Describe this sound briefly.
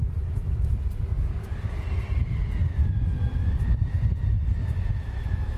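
City street sound: a steady low rumble of traffic.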